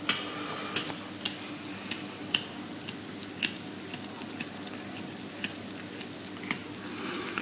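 Domestic cat chewing a dead rat: faint, irregular clicks of teeth working on the carcass.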